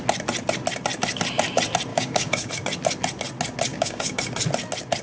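Wire whisk beating a liquid egg batter in a stainless steel bowl, its wires clicking against the metal sides in a quick, even rhythm.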